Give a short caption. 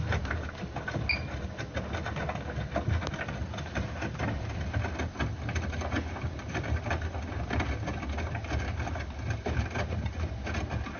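Siemens IQ300 WM14N190 front-loading washing machine with iQdrive motor running a wash cycle: a steady low motor hum under the patter of wet laundry tumbling in the drum.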